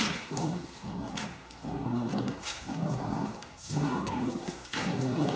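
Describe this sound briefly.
Great Dane growling in play during a tug of war over a plush toy.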